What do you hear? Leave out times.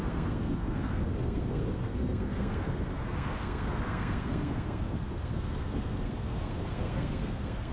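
Wind buffeting the microphone of a camera mounted outside a moving car, over steady tyre and road noise.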